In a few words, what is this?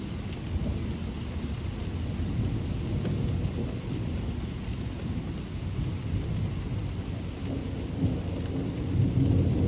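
thunderstorm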